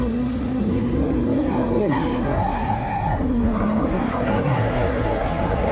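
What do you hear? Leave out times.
A drift car's engine, heard from inside the cabin, revving up and dropping back over and over while its tires squeal steadily through long slides.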